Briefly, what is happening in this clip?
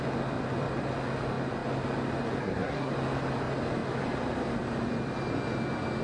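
Phoenix 2000 RC motor glider in flight, heard from its onboard camera: a steady rush of air over the microphone with a thin whine from the electric motor and propeller that drifts slightly in pitch.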